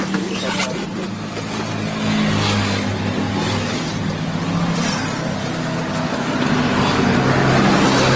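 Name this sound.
truck engine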